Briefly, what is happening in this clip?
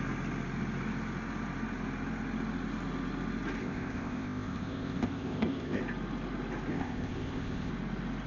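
Compact LS tractor's diesel engine running at a steady pace as it drags a box blade over dirt.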